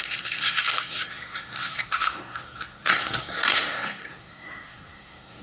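Small clicks and rustles of a matchbox being handled, then a wooden match struck against the box with a sharp rasp about three seconds in, and a second brief rasp just after.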